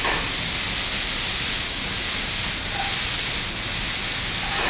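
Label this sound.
hiss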